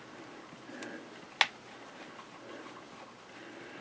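Two small clicks against a quiet room: a faint one about a second in and a sharper one about half a second later. They come from a hand working the Singer 237 sewing machine's freshly oiled bobbin winder.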